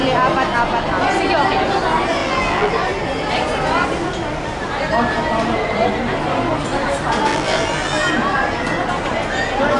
Speech > Conversation / Crowd
250802 120416 PH Rush hour in a Filipino restaurant
Rush hour in a busy Filipino restaurant. I mad this recording in Mang Inasal restaurant, in SM Batangas shopping mall, at lunch time. One can hear lots of customers ordering and paying, while the staff of the restaurant make its best to deliver the dishes on time and satisfy everyone ! Recorded in August 2025 with a Zoom H5studio (built-in XY microphones). Fade in/out applied in Audacity.
restaurant, crowd, busy, dishes, kids, noise, counter, women, people